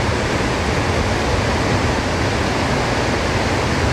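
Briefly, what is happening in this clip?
Mountain waterfall and stream rushing steadily, a loud, even wash of water noise with no break or change.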